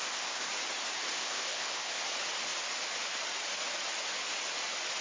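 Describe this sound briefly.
Rain-swollen mountain river rushing over rocks and small cascades: a steady, even rush of water with no let-up.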